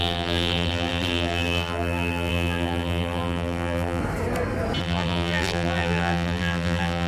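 Many people talking at once, no single voice clear, over a steady low engine rumble.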